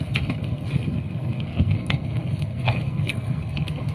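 Scattered faint clicks and rustles of people eating with their hands from rice and fried fish laid on a plastic sheet, over a low steady rumble.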